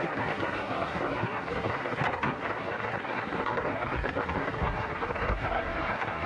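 Wind rushing and buffeting over the microphone of a motorcycle riding at road speed, with low rumbling gusts that bury the engine.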